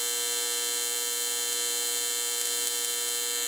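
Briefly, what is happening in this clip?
Miller Dynasty TIG welding arc buzzing steadily under foot-pedal control as a beginner runs a practice weld.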